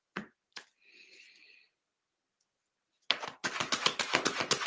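Tarot deck being shuffled by hand: two light taps of the cards about half a second in, then, from near the end, a fast, even run of cards flicking against each other.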